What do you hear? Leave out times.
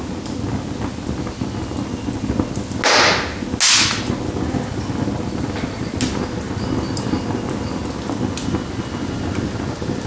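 Wood logs burning in a fireplace: a steady low rush of flame with scattered faint crackles.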